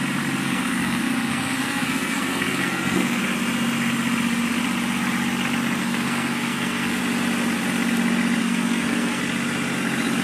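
Kubota compact tractor's diesel engine running steadily at low speed while the tractor is driven and its front loader worked.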